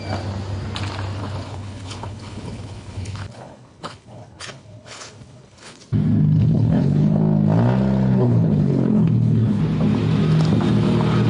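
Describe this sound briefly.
Car engine running.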